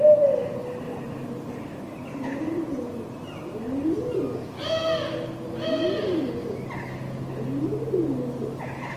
Saint-Martin-de-Ré, France - The very peaceful mood of a french village during a sunday morning
In the center of Saint-Martin-De-Ré, near the church.
From 0:00 mn to 2:30 mn, strictly nothing is happening and it's so peaceful (and also important to record it, even if there's nothing).
2:30 mn : bells are ringing nine.
After this, birds are excited. You can hear : Jackdaws, Common Wood Pigeons, European Turtle Doves, Common Swifts.
5:20 mn : bells are ringing again.
Beautiful and so so quiet.